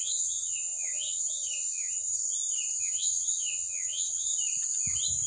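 White-chested babbler repeating short whistled notes, each rising sharply and then sliding down, about three a second without a break. A steady high insect drone runs underneath, and a low rumble of handling noise comes in near the end.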